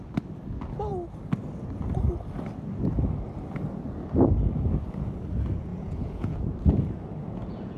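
Roller skate wheels rolling along a paved path: a rough, steady rumble with a few knocks and clicks, while wind buffets the phone's microphone.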